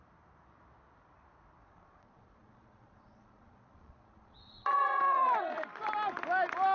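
A crowd's hush during a remembrance silence at a football ground: a faint, muffled ambient murmur. A little over four and a half seconds in, loud close voices suddenly break in, shouting and chanting.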